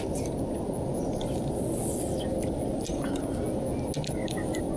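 Steady low rumble with a few faint, scattered light clicks from a spinning reel and rod being handled while a fish nibbles at the bait.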